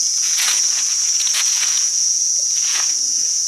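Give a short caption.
A steady, shrill insect chorus sounds without a break, with scattered rustles and crackles of forest leaf litter now and then.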